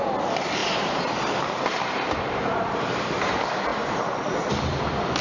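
Ice hockey game noise in a rink: a steady, loud wash of skates scraping and carving the ice, with a few short sharp knocks.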